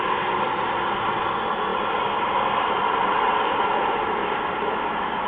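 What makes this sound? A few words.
horn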